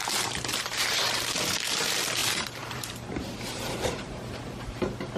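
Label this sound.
plastic wrap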